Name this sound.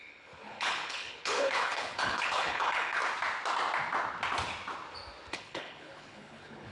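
whistle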